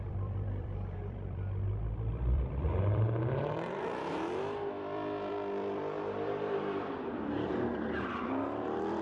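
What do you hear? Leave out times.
Supercharged V8 of a Dodge Hellcat running at a steady low rumble.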